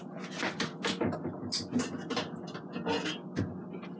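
Irregular light clicks and clanks of cookware being handled, as a stainless pot lid is fetched.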